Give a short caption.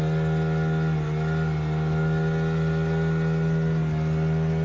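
Motorboat engine running steadily at speed.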